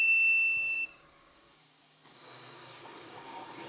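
3D printer's buzzer sounding one continuous high-pitched beep that cuts off about a second in: the filament run-out alarm. After a moment of near silence a faint low hum comes in.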